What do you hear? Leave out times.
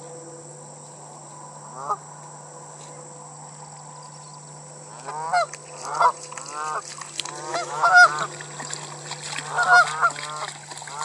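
Flock of Canada geese honking.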